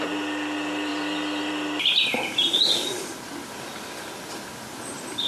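Bench drill press motor running steadily with a fine bit, drilling a tiny hole through a ground-down copper penny; the hum cuts off suddenly about one and a half seconds in. A few short bird chirps follow in the quieter workshop background.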